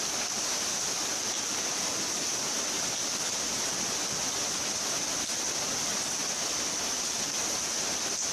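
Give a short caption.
Steady rain hiss.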